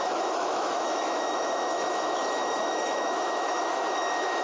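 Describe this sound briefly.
Steady road and wind noise of a car cruising at highway speed, with a thin steady whine over it.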